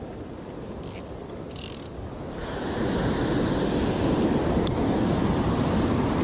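Ocean surf breaking and washing up the shore. It swells about two and a half seconds in and stays loud almost to the end.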